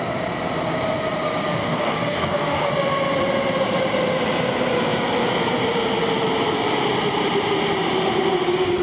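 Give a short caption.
Tsukuba Express TX-2000 series electric train braking into the station: its motor whine falls steadily in pitch as it slows, over rail and wheel rumble.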